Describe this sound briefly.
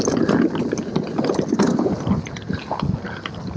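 Mountain bike riding down a rough dirt trail: tyres rolling and crunching over dirt, and the bike rattling with a steady stream of clicks and knocks over the bumps.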